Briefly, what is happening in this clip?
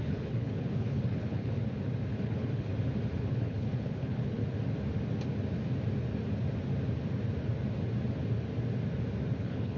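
Steady low rumble of airflow and engine noise on the flight deck of an Airbus A321 on final approach.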